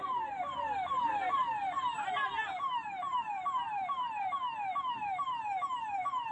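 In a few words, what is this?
siren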